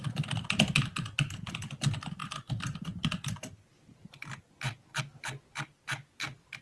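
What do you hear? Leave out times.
Typing on a computer keyboard.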